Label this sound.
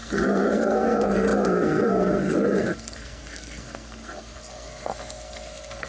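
cat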